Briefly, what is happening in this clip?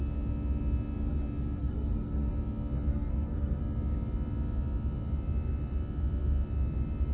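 Steady cabin noise of an Airbus A320-family airliner in flight, heard inside at a window seat over the wing: a deep, even rumble with a constant engine hum on top.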